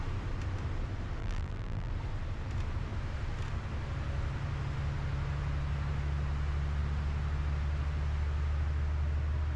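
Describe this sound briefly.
City bus engine and drivetrain drone, heard from inside the passenger cabin, with tyre noise on a wet highway.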